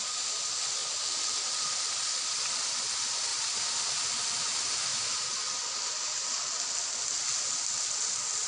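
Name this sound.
fountain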